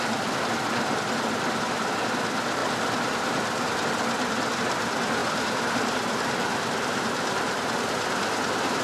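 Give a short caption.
Claas Lexion 670 TT combine harvester running as it cuts and threshes wheat.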